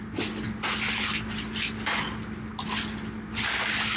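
Hands opening a cardboard trading-card box and handling the cards inside: a series of short rustling scrapes as the lid slides off and the card stack is lifted out.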